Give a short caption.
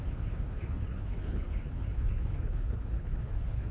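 Steady low rumble of road traffic on a city street.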